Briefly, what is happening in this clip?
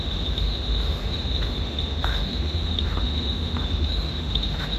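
Crickets chirping in a steady, high-pitched chorus over a low rumble, with a few faint clicks.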